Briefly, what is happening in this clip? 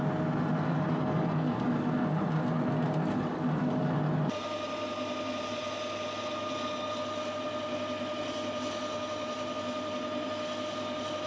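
Metal lathe drilling a steel bar with a large twist drill: a loud, rough grinding noise.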